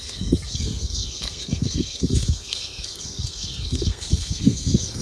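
Hands squeezing and mixing a wet grated-potato and egg mixture in a metal bowl, giving soft, irregular squishing pulses. Birds chirp steadily in the background.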